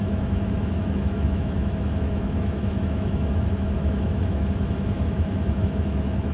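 Steady low drone inside an Embraer E145 airliner's cabin on the ground before takeoff, with a constant hum holding a few even tones and no changes.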